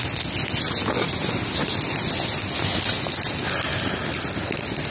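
Campfire burning with faint, irregular crackles and small snaps.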